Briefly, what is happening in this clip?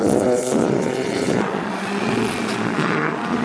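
Rally car engines revving hard on a loose, muddy stage, mostly a first-generation Mazda MX-5. The engine note climbs and drops again and again as the car accelerates, lifts and changes gear through the corners.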